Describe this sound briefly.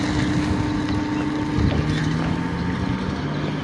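A vehicle engine idling with a steady hum, under outdoor wind and handling noise.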